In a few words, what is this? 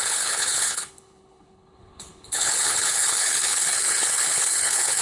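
MIG welder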